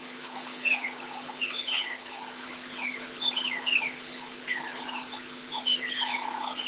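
Birds calling in the bush: a run of short, downward-sliding chirps, several a second, mixed with short lower notes, over a steady hiss and low hum.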